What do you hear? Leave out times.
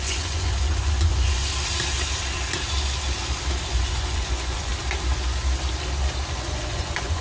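A steady low rumble under a simmering pan of sauce, with a few light clinks of a metal ladle against the wok as sauce is spooned over a whole fish.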